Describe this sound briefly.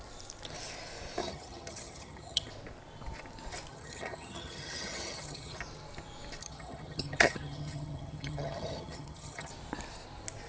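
Close-up eating sounds: chewing and wet mouth noises while rice is squished and mixed by hand on a steel plate.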